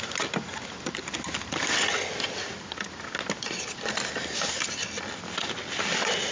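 Scattered clicks and light knocks of a 3.5-inch WD Red hard drive and the NAS's sheet-metal drive bracket being handled as the drive is seated in its bay, with a soft rustle about two seconds in.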